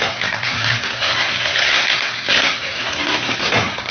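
Plastic inner bag of a cookie box crinkling and rustling in irregular bursts as it is pulled open by hand.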